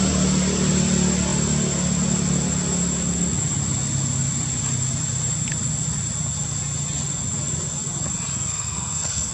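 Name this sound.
engine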